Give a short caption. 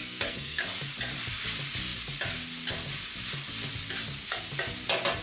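Shredded cabbage, glass noodles and minced pork sizzling in a hot wok as a metal spatula stirs and tosses them.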